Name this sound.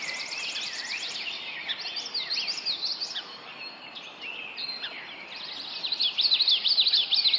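stream and birds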